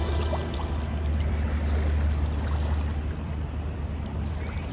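Tour boat's engine running with a steady low drone, under an even rush of water.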